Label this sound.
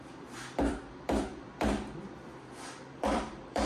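mallet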